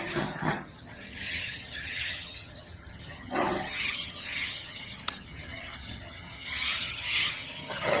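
NGG16 Garratt steam locomotive working slowly at a distance: a steady high hiss of steam with a few soft, widely spaced exhaust beats, about one every four seconds.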